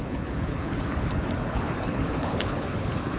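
Steady low rumble of outdoor background noise, with a few light clicks scattered through it.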